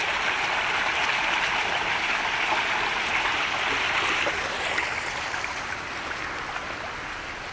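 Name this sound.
running water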